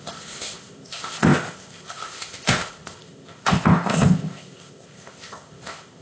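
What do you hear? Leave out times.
Kitchen handling sounds: scattered knocks and clatters as vegetables are dropped into an Instant Pot's steel inner pot, with plastic bag rustling in between.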